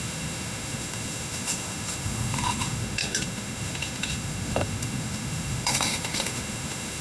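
A few short, sharp clinks and knocks, two of them louder (a little over three seconds in and about six seconds in), over a steady low background noise.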